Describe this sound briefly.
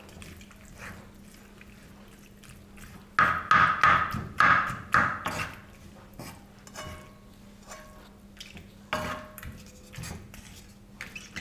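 Wooden spatula scraping and knocking against a non-stick frying pan while stirring boiled pasta into chicken mince.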